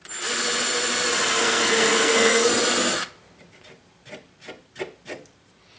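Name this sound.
cordless drill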